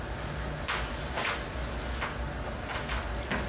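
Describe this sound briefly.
Low, steady room noise with five or six faint, scattered clicks and taps.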